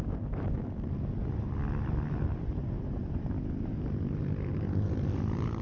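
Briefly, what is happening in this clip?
Onboard sound of a small racing motorcycle's engine at full race pace: repeated rises and falls in pitch as it accelerates out of corners and backs off into them.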